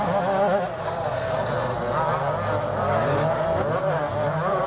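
Two-stroke 125cc motocross motorcycle engines revving, their pitch rising and falling through the gears as the bikes accelerate and ease off across the dirt track.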